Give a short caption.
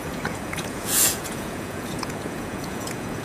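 Eating rice by hand from a steel plate: soft squishing of rice being mixed and chewed, with small clicks of fingers against the plate.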